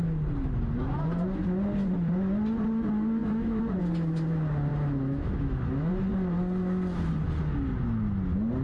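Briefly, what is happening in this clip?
Engine of a tuned, stripped-out autocross car heard from inside the cabin, driven hard on a dirt course.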